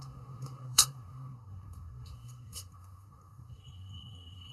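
Eggs being cracked into a dish: one sharp tap of shell about a second in, then smaller clicks and shell crackling, over a steady low hum. A faint high squeak comes near the end.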